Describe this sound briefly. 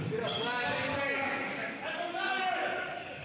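Live basketball game in a gymnasium: the ball bouncing on the hardwood floor, with short high sneaker squeaks and players calling out to each other.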